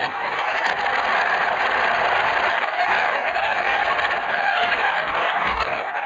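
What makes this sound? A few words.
toy train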